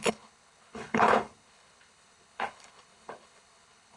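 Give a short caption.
An old draw knife and other metal pieces being handled, picked up and set down on a wooden work surface: irregular clanks, clinks and knocks, some ringing briefly.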